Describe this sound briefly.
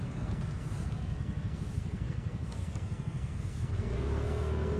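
Motorcycle engine running steadily.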